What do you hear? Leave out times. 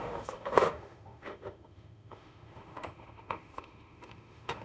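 A cloth rubbing over a plastic toy car, with the toy's wheels and body scraping and clicking on a concrete floor.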